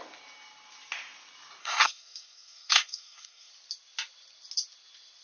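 Spoon scooping ghee and tapping against its container and a small nonstick pan: a string of separate light taps and clicks, the sharpest about two and three seconds in.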